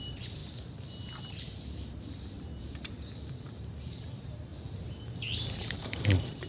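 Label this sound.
insects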